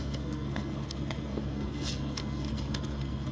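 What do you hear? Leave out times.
Paper CD booklet and disc packaging handled by hand, giving scattered light clicks and rustles.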